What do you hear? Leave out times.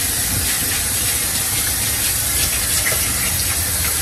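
Kitchen faucet running water over a raw turkey in a stainless steel sink.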